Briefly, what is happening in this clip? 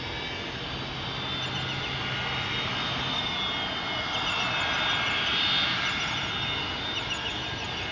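Boeing 727-200 freighter's three rear-mounted Pratt & Whitney JT8D turbofans at taxi power: a steady jet roar with a high whine of several held tones over a low hum.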